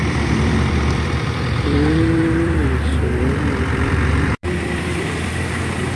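Town street traffic on a wet road: vehicle engines running and cars passing, with a steady low rumble. A person's voice is heard briefly about one and a half seconds in, and the sound cuts out for an instant about two-thirds through.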